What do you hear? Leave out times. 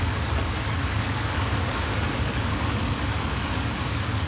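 Eaos four-axle open freight wagons rolling steadily past: continuous noise of steel wheels running on the rails.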